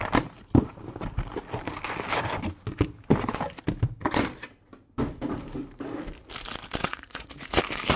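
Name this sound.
card pack wrapper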